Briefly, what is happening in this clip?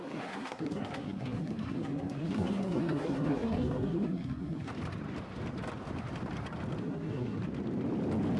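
Wooden roller coaster train running over its track through drops and hills.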